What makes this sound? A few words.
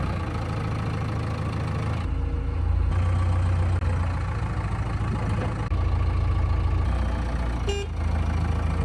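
backhoe engine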